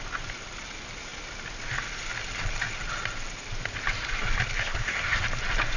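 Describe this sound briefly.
Trek Fuel EX 8 mountain bike riding down a dirt forest trail: tyres crunching over dirt and debris, with scattered clicks and rattles from the bike over a low steady rumble.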